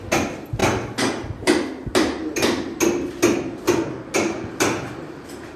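Hammer striking steadily, about eleven blows at a little over two a second, each with a short ring. The blows stop about five seconds in.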